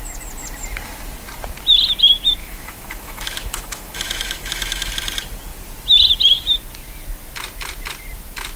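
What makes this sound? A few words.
songbird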